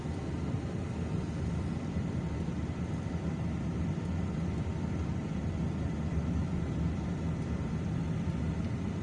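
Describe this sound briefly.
Steady low road and engine noise inside a moving car's cabin.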